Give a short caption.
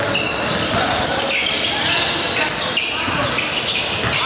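Basketball bouncing on a hardwood gym floor during play, mixed with indistinct players' voices, all echoing in a large hall.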